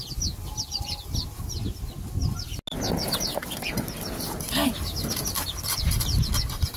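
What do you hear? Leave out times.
Knife blade scraping the scales off a whole fish on a wooden log, in quick repeated strokes.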